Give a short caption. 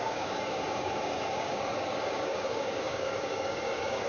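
Hand-held hair dryer running steadily as it blow-dries a small dog's wet coat after a bath: a loud, even rush of air with a steady motor hum.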